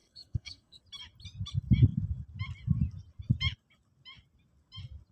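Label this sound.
sparrow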